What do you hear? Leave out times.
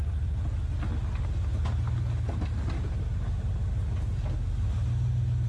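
Lifted 1990 Chevy half-ton Z71 truck's engine rumbling at low speed while crawling over rocks, its revs rising and falling in steps as the throttle is worked, with a few knocks and clatters from the tyres and rocks.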